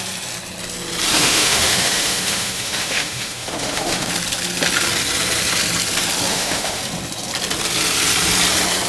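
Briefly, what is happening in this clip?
Vacuum cleaner running with a steady motor hum while sucking up crunchy debris.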